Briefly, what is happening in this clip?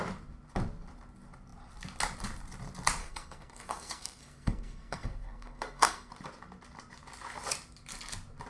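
Trading-card box and packs being handled and unpacked: irregular crinkling and rustling of wrappers and cardboard, with scattered sharp taps and clicks as packs are set down.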